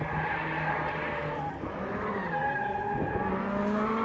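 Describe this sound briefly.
Rally cars drifting. A BMW E30 M3's engine revs up and down over and over under throttle, with tyre squeal.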